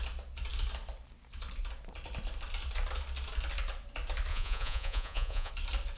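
Typing on a computer keyboard: quick runs of keystrokes with brief pauses, over a low steady hum.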